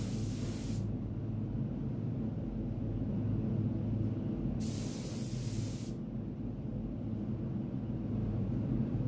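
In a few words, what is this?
spray gun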